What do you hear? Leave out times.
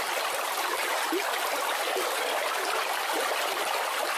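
Mountain stream rushing over rocks in whitewater: a steady, even water rush with small splashes in it.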